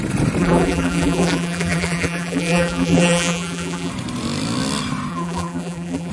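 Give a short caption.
Classic trials motorcycle engine running and revving, with short blips of the throttle that rise and fall.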